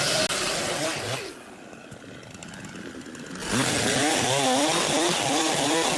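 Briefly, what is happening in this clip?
Long-bar gasoline chainsaw ripping lengthwise through a thick hardwood slab, running hard under load with its engine pitch wavering. Loud stretches of cutting alternate with quieter stretches.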